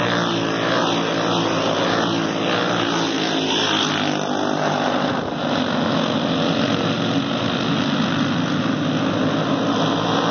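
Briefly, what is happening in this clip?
Several racing go-kart engines running hard together as the pack laps the dirt oval, a steady drone whose pitch drifts up and down as the karts go round.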